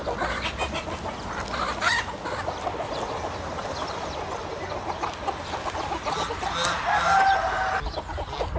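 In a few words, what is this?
rooster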